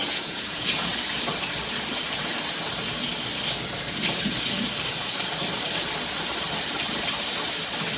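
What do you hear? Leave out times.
Kitchen faucet running steadily into a sink, its sound dipping briefly a few times.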